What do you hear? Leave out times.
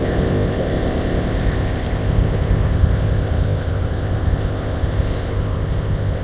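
Honda Vario automatic scooter's engine running steadily while riding, with tyre and wind noise.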